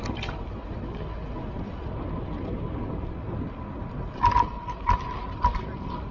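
Steady low road and wind rumble of a moving bicycle ride, with a faint steady high tone, then four or five sharp knocks in the last two seconds, like the bike and mount rattling over bumps.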